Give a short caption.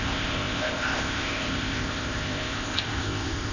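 Mini excavator's diesel engine running steadily as it digs a trench, with a few light clicks over it.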